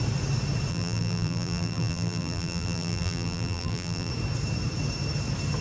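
Steady high-pitched insect drone, cricket-like, over a low steady rumble, with a faint brief click about three and a half seconds in.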